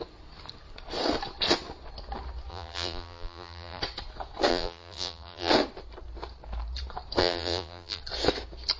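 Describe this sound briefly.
Close-up eating sounds of a person eating noodle soup: chewing with wet mouth clicks and smacks, broken by several short slurps as noodles are sucked in.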